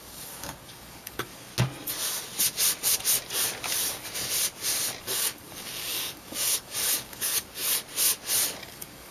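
A hand rubbing back and forth over kraft card stock in quick strokes, about two or three a second, after a single sharp knock about a second in.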